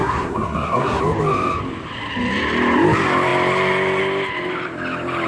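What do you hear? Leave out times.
V8-swapped BMW E28 drifting: the engine is held at high revs and rises and falls with the throttle, over the constant squeal of sliding tyres. Several times the revs drop off briefly and climb again.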